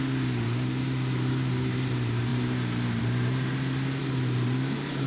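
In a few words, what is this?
car engine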